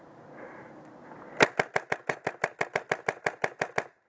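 Halo MA5B-styled paintball marker firing a rapid string of about fifteen shots, about six a second, the first the loudest, then stopping abruptly.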